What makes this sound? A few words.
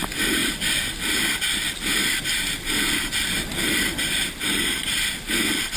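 breathing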